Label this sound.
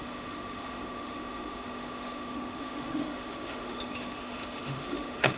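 room tone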